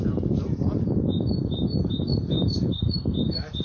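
A small bird repeats a high two-note chirp, about three notes a second, starting about a second in. Under it runs a loud, ragged low rumble.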